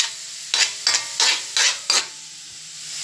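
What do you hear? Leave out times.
Sliced white onion rings sizzling as they sauté in a metal pan, with a metal spoon clinking and scraping against the pan as they are stirred.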